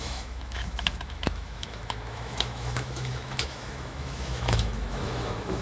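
Typing on a computer keyboard: scattered single keystrokes, a quick cluster about half a second in, then irregular clicks every half second to a second, over a low steady hum.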